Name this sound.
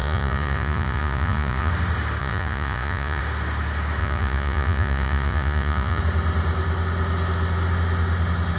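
boat engine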